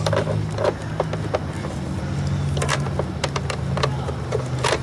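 Scattered clicks and small knocks of hands handling the speedometer cable and threading its metal end fitting onto the back of the scooter's instrument cluster, over a steady low hum.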